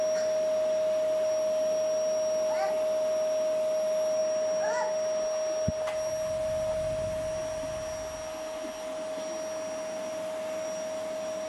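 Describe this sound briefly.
Canister vacuum cleaner running steadily, a strong high whine over a rush of air.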